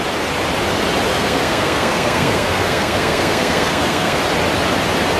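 Cave waterfall inside a limestone cave: a steady rush of a large volume of water pouring out of an opening in the rock and falling.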